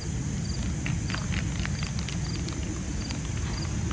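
Outdoor field ambience: an insect chirping at a steady rate, a little under two short high chirps a second, over a low rumble. A scatter of faint clicks comes between about one and three seconds in.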